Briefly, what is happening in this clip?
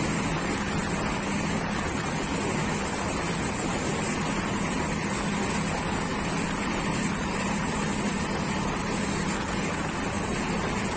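Passenger train running steadily at speed, heard from an open window: a constant rumble of wheels on rails mixed with wind rushing past the microphone.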